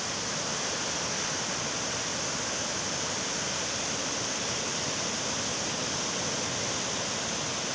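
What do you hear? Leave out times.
Steady rush of rough surf breaking on a beach, the sea churned up ahead of a cyclone.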